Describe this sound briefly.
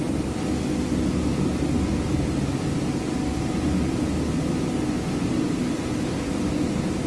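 Palm oil mill machinery running with a steady loud drone, including the rotary drum thresher turning as it strips fruitlets from the bunches.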